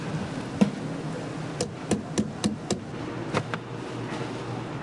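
A long-handled wire mesh frying strainer knocking against a steel draining tray as fried fish cake pieces are shaken out of it. The sharp knocks come singly at first, then in a quick run of about five between one and a half and three seconds in.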